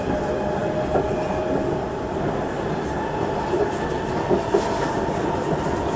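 Singapore MRT East-West Line train running, heard from inside the carriage: a steady rumble of the wheels on the track with a faint steady whine and a few light clicks.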